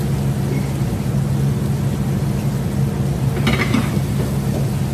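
Onion and garlic sizzling in hot oil in a pan on a gas stove, over a steady low hum. A brief clatter of a cooking utensil about four seconds in.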